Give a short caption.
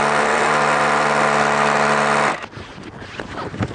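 Milwaukee cordless drill boring a pilot hole into a stone wall.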